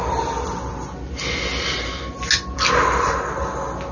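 A man taking slow, deep breaths close to the microphone, a few long breaths in and out, with one sharp click about two and a half seconds in.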